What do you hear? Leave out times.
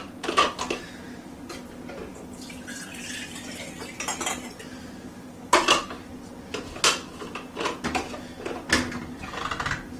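Clicks, knocks and clatter of a small steam espresso maker's parts being handled and fitted back together, with some water sloshing.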